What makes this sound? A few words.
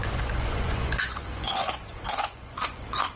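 chewing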